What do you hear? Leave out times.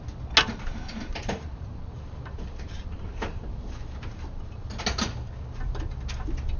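Hands working plastic wiring-harness connectors under a vehicle, giving scattered small clicks, rattles and scrapes.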